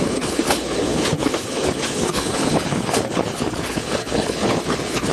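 Passenger train running along the track, heard from the open window of one of its carriages: a steady loud rumble with irregular clattering knocks of the wheels on the rails.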